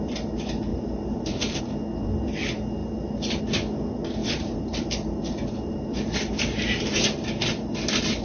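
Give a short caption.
Baked saltine crackers being flipped by hand on a foil-lined baking sheet: irregular crisp clicks and crinkles of crackers tapping each other and the aluminium foil, over a faint steady hum.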